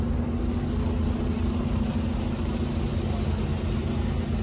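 Steady street traffic rumble with a constant low engine hum.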